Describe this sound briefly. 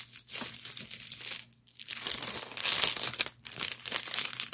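Thin clear plastic wrap crinkling and rustling in irregular bursts as a diamond painting canvas is handled.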